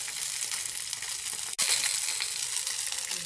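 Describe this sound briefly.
Cut okra sizzling steadily as it fries in hot oil in a kadhai.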